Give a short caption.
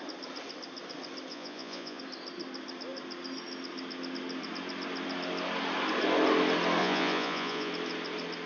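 Steady, high-pitched, rapidly pulsing insect buzz over a low engine hum.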